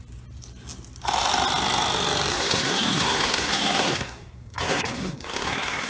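Electric fillet knife buzzing as it cuts through a striped bass, running steadily for about three seconds, stopping briefly, then running again more quietly near the end.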